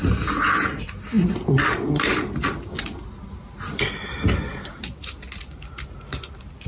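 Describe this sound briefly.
Rustling packaging and a run of small plastic clicks and taps as a set of Lego-compatible building bricks is unpacked and handled.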